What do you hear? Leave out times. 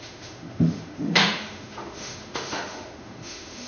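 Hammering.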